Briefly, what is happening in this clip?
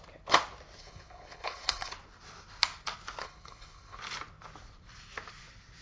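A sheet of paper rustling and crinkling as it is slid off a glass votive holder and pressed and folded flat on a marble tabletop. Several sharp taps and knocks sound through it.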